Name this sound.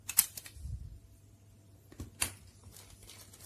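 center punch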